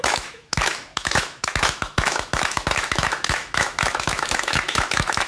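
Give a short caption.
Hand clapping and applause.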